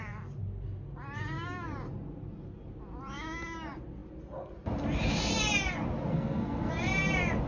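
A domestic cat yowling again and again, about five long drawn-out calls that each rise and fall in pitch, roughly two seconds apart. These are distress cries of a cat carried into a bathroom that she dreads from being bathed there many times.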